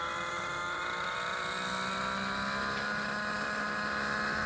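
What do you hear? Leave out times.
Synergy N5C radio-controlled helicopter's OS 55HZR two-stroke nitro engine and rotor spooling up.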